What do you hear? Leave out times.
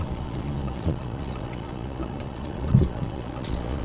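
Inside-the-cabin sound of a 2009 Alfa Romeo 159's 2.4-litre five-cylinder turbo diesel running as the car rolls slowly: a low, steady rumble.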